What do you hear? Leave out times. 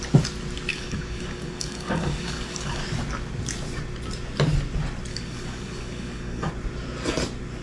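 Tableware clinking during a meal: chopsticks and bowls giving scattered light taps and clicks.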